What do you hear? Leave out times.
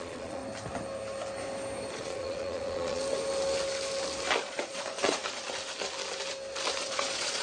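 Vacuum cleaner running with a steady motor whine and a rustling floor noise that rises and falls, broken by a few sharp knocks.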